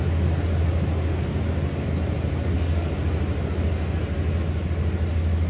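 Steady low engine drone carried across open water, with a constant outdoor hiss over it. Two faint, short high chirps about a second and two seconds in.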